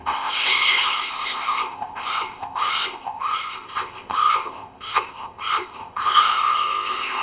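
Newborn baby crying: a long wail, then a run of short cries, then another long wail near the end.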